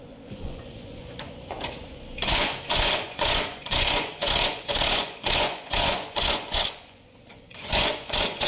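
Cordless impact wrench driving a bolt in short, repeated trigger pulls, about two a second, with a brief pause before three final pulls near the end.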